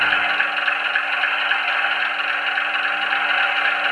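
Sound decoder's recording of a Class 105 diesel multiple unit's Leyland diesel engines idling steadily, played through the OO gauge model's small onboard speaker, so it sounds thin with no deep bass.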